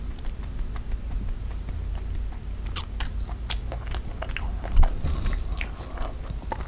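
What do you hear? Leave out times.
Close-miked mouth sounds of a person eating by hand: wet chewing with many small clicks and smacks.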